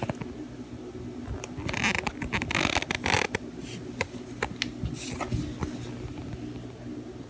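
Steady low hum of an aquarium air pump driving bubbling sponge filters, with scratching, rubbing and clicking from the handheld camera being moved, loudest between about one and a half and three and a half seconds in.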